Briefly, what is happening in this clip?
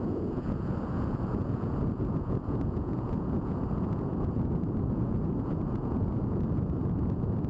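Steady, loud wind rushing and buffeting over an action camera's microphone as it travels along a road.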